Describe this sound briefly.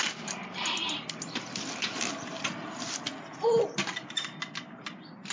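Kick scooter on a concrete sidewalk: sharp, irregular clacks and knocks from its small wheels and deck, three of them loud, over a faint rolling hiss.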